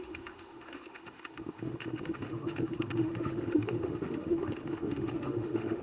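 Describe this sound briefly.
Scuba diver's breathing underwater, heard through the camera housing.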